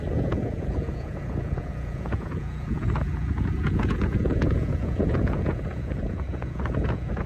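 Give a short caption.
Ride in a moving auto-rickshaw: steady low rumble of the vehicle on the road, with wind buffeting the microphone through the open side and frequent light clicks and rattles.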